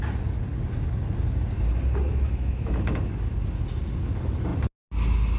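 Coach bus diesel engine rumbling low as the bus crawls up a ferry's loading ramp. About five seconds in the sound cuts out for a moment, then heavy truck and bus diesel engines run close by.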